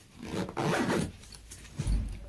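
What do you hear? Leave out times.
Zipper of a stuffed fabric backpack being pulled shut in several short strokes.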